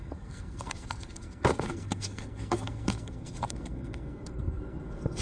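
Irregular sharp clicks and knocks as a phone is handled and bumps against parts in a car's engine bay. The loudest comes about one and a half seconds in, with a few more over the next second and a half and one near the end, over a faint low hum.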